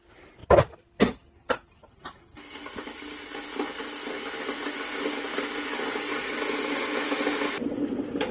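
A few sharp clicks and knocks, then an electric kettle heating water: a hiss and rumble that builds steadily louder as the water warms.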